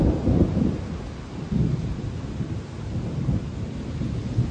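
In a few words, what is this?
thunder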